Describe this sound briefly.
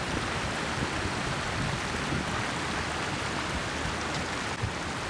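Steady wash of ocean surf, with wind rumbling on the microphone underneath.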